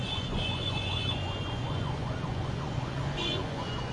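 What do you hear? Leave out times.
An emergency-vehicle siren in a fast yelp.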